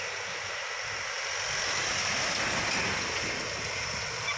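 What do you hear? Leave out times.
Trucks passing close by on a road.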